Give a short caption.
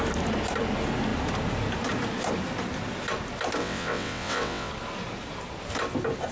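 Irregular light metallic clicks and knocks from the throttle and shift linkage of an outboard powerhead being worked by hand. The linkage is binding, which the mechanic puts down to corrosion.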